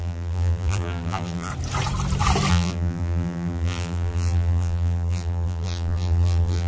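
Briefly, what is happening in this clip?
Sponge sloshed and squeezed in a bucket of liquid.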